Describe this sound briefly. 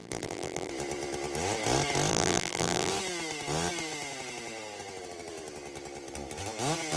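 Holzfforma G660 chainsaw, a Stihl 660 clone with a 92cc two-stroke engine, free-revving out of the cut: the throttle is blipped again and again and the revs fall back between blips.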